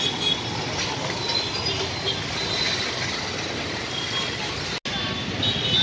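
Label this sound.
vehicle horn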